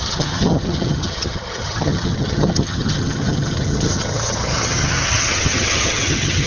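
Wind buffeting the microphone in gusts, over the steady drone of a Kolb Mark III ultralight's engine on landing approach, which grows louder about four and a half seconds in as the aircraft comes closer.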